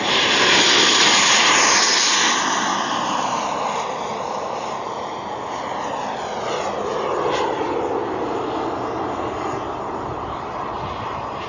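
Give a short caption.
BVM Ultra Bandit RC jet's turbine engine running in flight, a loud whining rush.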